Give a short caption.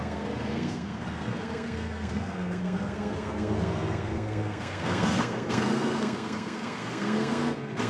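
Demolition derby pickup trucks' engines revving hard, their pitch rising and falling again and again as they accelerate around the dirt arena. Several sharp bangs of the trucks colliding cut in along the way.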